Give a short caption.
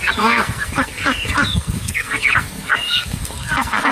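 A flock of white domestic ducks quacking, many short calls in quick, irregular succession and overlapping one another.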